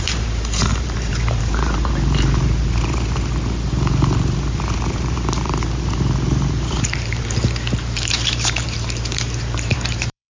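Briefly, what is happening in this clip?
Cat licking a squeeze-tube cat treat held out by hand: a long run of quick, wet tongue clicks and smacks.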